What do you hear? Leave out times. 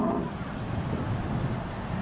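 Small waves breaking and washing up on a sandy beach: a steady rush of surf.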